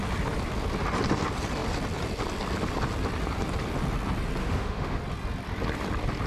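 Wind rushing over an action camera's microphone while a mountain bike is ridden fast on a trail: a steady, rough noise with no clear tones.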